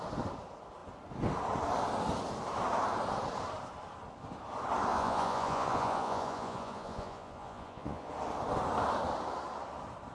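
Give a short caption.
Cars passing one by one on a motorway, the tyre and engine noise of each swelling up and fading away, about four passes in all. Wind buffets the microphone with low thumps throughout.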